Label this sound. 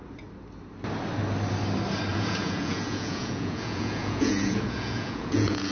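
MIG welder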